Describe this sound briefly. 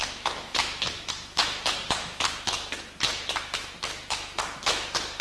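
Body percussion by several performers.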